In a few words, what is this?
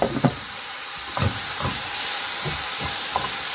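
frying pan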